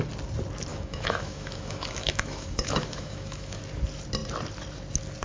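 Hands mixing and rubbing crumbly flour-and-smen dough in a glass bowl, faint and irregular, as orange blossom water is worked in a little at a time to bring the dough together.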